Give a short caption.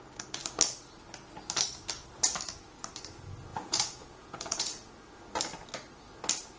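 Paint-covered marbles rolling around a tilted cardboard box, clicking and knocking against its sides in irregular clusters.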